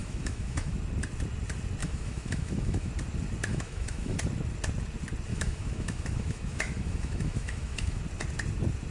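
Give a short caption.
Steady low rumbling noise with frequent short crackling clicks, resembling a distant engine or the low drone described as the 'hum'.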